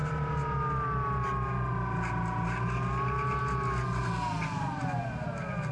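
Electric pusher motor and propeller of a Multiplex EasyStar II RC plane whining in flight. The pitch falls slowly as the throttle is eased back, dips lower near the end, then rises sharply as the throttle is opened again.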